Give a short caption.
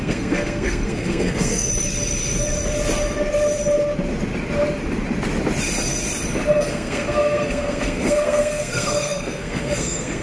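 Freight wagons of an empty container train rolling past close by: a steady rumble of steel wheels on the rails.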